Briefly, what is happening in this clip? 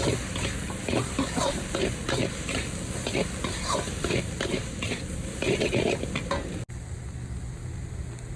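Long-handled metal wok spatula scraping and tossing minced pork and curry paste around a hot wok over frying sizzle, in irregular strokes: the dry-frying (kua) stage, cooking the paste out until it is dry.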